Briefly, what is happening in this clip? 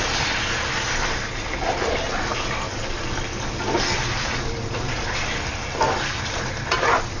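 Pork frying and sizzling in Panang curry in a pan while it is stirred, with a spatula scraping and clicking against the pan many times.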